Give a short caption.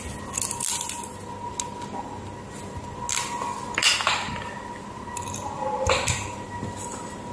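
Scattered small clicks and scrapes from a wooden stick and fingers working inside a cordless drill's plastic gearbox housing.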